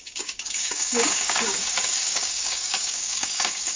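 Chopped green chilies hitting hot oil with mustard and cumin seeds in a kadhai. Under a second in, a steady sizzle starts, dotted with crackles.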